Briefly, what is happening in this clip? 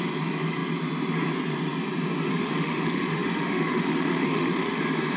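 Handheld gas torch burning with a steady hissing rush as it heats a copper pipe joint for soldering.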